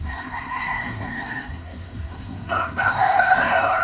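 Rooster crowing twice: a fainter crow in the first second or so, then a louder, longer crow starting about two and a half seconds in, held and falling slightly in pitch.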